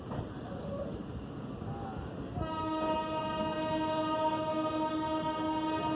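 Indian Railways train horn sounding one long steady blast, starting a little under three seconds in and held for about four seconds, over general station platform noise.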